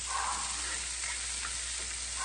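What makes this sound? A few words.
frying pan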